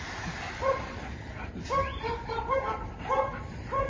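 Pit bull giving a string of short, high barks, several in quick succession, the excited calls of a dog waiting to play with a balloon.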